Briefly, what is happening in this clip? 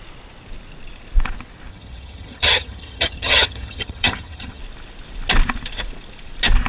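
Scoop shovel scraping across the floor of a dump truck bed, scooping out manure and bedding that did not slide out when the bed was tipped.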